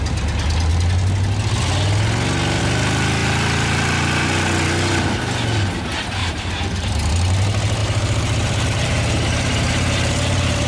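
Rock-crawler buggy's engine revving under load as it climbs a steep rock ledge, its pitch rising over a few seconds. The engine drops off briefly about five and a half seconds in, then picks up again.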